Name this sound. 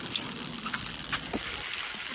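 ambient noise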